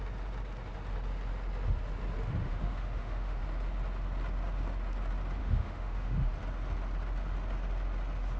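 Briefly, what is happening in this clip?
Steady hiss of heavy rain on the car and floodwater flowing across the road, heard from inside the car, with a constant low hum underneath and a few soft low thumps scattered through.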